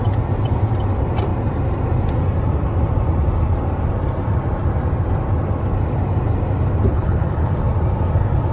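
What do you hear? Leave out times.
Steady road noise heard from inside a moving vehicle: a low engine-and-tyre rumble, with a few faint clicks.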